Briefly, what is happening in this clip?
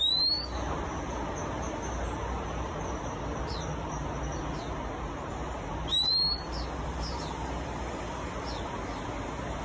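Oriental magpie-robin whistling.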